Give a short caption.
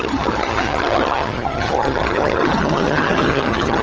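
Sea kayak being paddled on calm water: the paddle blades dipping and dripping, with water trickling and gurgling along the hull.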